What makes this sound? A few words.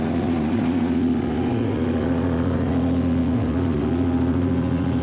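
paramotor engine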